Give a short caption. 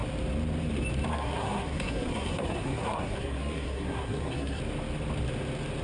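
Off-road 4WD's engine running at low revs as it crawls over a rough rocky track, with the body and load rattling and clicking over the bumps.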